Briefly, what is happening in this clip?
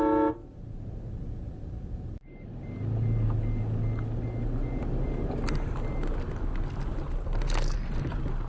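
Toyota FJ Cruiser's horn: a brief toot.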